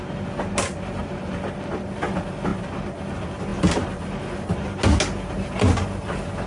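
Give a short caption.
Plastic tilt-out laundry bin flaps clacking as clothes are pulled out.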